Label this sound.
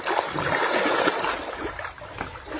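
water splashing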